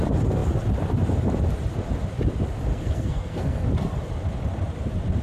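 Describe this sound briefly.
Wind buffeting the phone's microphone, an uneven low rumble over faint street sound.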